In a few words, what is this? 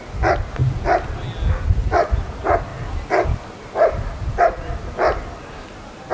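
dog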